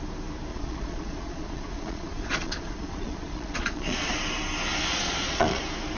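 Railcar running slowly along the track with a steady engine hum. Wheels click in pairs over rail joints, there is a burst of hissing about two-thirds of the way through, and a heavier clatter comes near the end.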